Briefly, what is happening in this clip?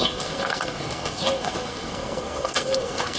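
Fingers crumbling and breaking up wet, hydrated coco coir in a thin plastic tray: soft rustling with scattered crackles and clicks from the tray. Birds call in the background.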